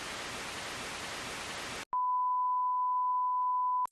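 Television static hiss for about two seconds, cutting off abruptly. After a brief gap comes a steady, pure test-pattern beep tone that goes with the colour bars.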